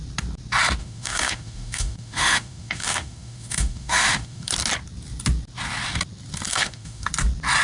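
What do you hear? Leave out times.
Small scissors cutting through a paper card.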